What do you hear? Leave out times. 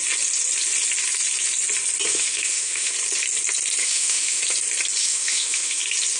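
Whole spices and green chillies sizzling and crackling in hot oil with browned fried onions, stirred with a slotted metal spoon in a metal pot.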